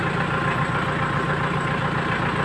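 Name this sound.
tractor engine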